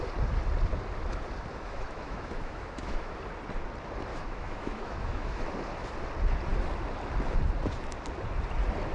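Waves washing onto a beach, a steady rush, with gusts of wind buffeting the microphone in uneven low rumbles.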